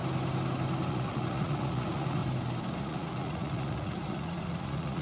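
Engines of a New Holland combine harvester and a Fiat 480 tractor running steadily while the combine unloads grain through its auger. The engine note shifts in pitch about halfway through and settles on a higher steady tone near the end.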